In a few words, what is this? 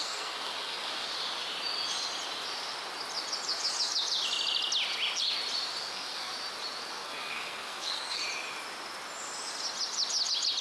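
bird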